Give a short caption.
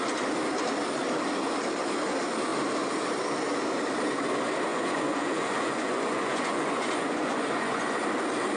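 Steady rattle and rumble of a miniature park railway train's riding cars running along the track, heard from aboard.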